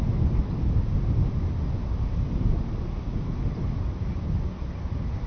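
Wind buffeting the microphone outdoors: a steady low rumble that eases a little near the end.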